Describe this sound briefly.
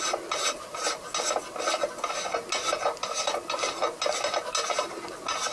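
Brass filler cap being unscrewed from the meths tank of a model steam locomotive's tender.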